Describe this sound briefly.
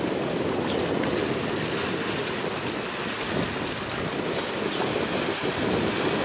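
Wind buffeting an outdoor microphone in uneven gusts.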